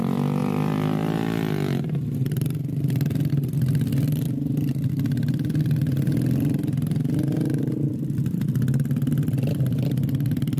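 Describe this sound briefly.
Trail motorcycle engines running steadily at low revs.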